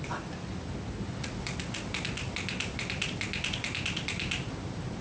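A quick run of sharp, light clicks, about eight a second, for some three seconds.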